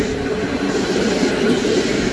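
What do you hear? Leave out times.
A long passenger train of Intercity coaches passing at speed close by. There is a continuous loud rumble of wheels on rail with rapid clickety-clack over the joints.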